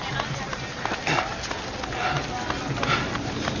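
A runner's footfalls and the jostling of a handheld action camera, with a steady low rumble of wind on the microphone and faint scattered voices around.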